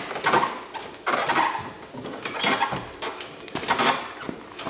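Metal clanking and rattling in about four bursts a little over a second apart, as a 3.5-litre straight-six engine is hoisted out of its engine bay on an engine crane.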